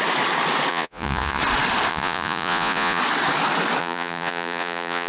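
Small rocky creek running over stones, a steady rush of flowing water that cuts out for a moment about a second in, then carries on.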